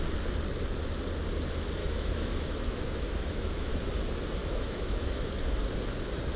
wind above the quarry - through tree crowns, spoken words - ”pokopališče zapuščenih kamnov”